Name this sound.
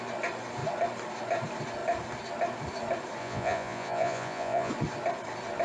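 ticking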